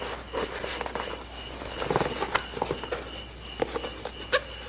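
Miller welding helmet being pulled down and flipped up on its headgear: scattered light clicks and taps from the pivot and shell, with soft rustling of a heavy welding jacket and gloves.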